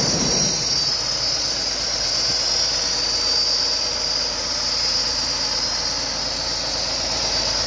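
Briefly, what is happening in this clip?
Cummins X15 inline-six diesel in a Kenworth W900L idling steadily, with a steady high whine over the engine note.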